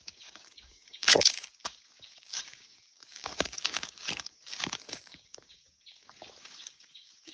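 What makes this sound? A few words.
rocks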